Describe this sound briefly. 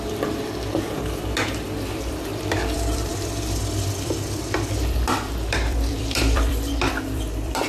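Pieces of meat frying in oil with sautéed garlic and onion in a rice cooker's inner pot, a steady sizzle.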